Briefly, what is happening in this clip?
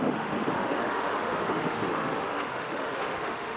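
Street traffic noise with a steady background hum.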